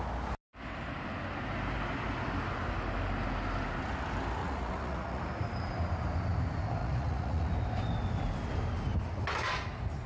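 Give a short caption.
Solaris Urbino 12 city bus running at a stop, a steady engine hum.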